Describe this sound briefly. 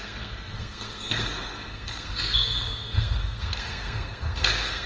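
Squash rally.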